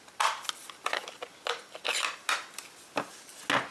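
Small plastic clicks and taps: a Stampin' Pad ink pad's plastic case being handled and a small clear acrylic stamp block tapped onto the pad and pressed down on cardstock. About ten irregular sharp taps, the loudest near the end.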